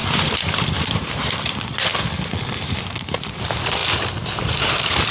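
Dry beech twigs and brushwood rustling and snapping as they are piled onto a small campfire, with irregular sharp cracks from the burning wood. The rustling grows louder about four seconds in.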